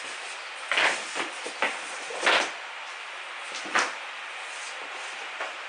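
A few soft knocks and thumps, the loudest about a second and two and a half seconds in: a rolled exercise mat being handled and set down on a wooden floor, with footsteps.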